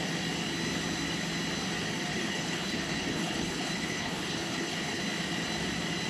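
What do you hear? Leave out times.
Electric countertop blender starting abruptly and running steadily, its motor giving a constant whine as it blends a jug full of thick fruit-and-vegetable smoothie.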